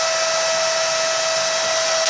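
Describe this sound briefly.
Steady electric whirring and hiss inside the cabin of a slow-moving driverless electric shuttle, with a constant high whine. A few light clicks sound now and then.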